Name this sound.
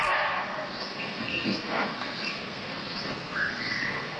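barking deer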